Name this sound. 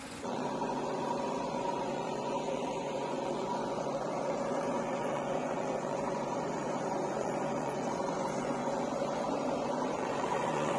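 diesel engine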